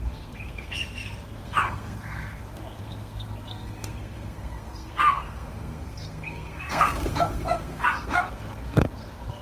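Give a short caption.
Rose-ringed parakeets giving short, sharp calls at irregular intervals.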